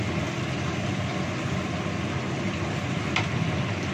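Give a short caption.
Chicken simmering in thick coconut milk in a wok, a steady hiss of cooking, while a wooden spatula stirs through the pieces.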